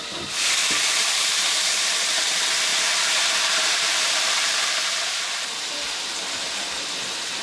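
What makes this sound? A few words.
rooster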